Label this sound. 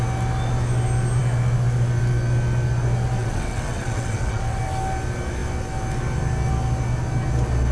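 diesel engine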